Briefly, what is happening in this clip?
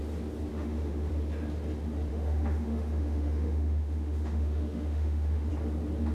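KONE traction elevator car descending, heard from inside the cab as a steady low rumble of travel with a few faint clicks.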